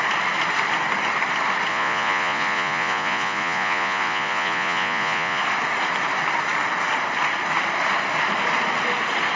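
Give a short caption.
Long, steady applause from a packed parliamentary chamber, many deputies clapping at once.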